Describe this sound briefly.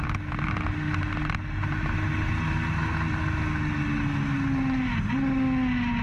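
Race car engine running at high revs, heard onboard at speed with a constant rush of wind noise.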